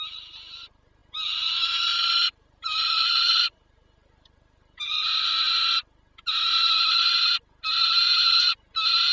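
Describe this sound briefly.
Male peregrine falcon calling loudly as he arrives at the nest box.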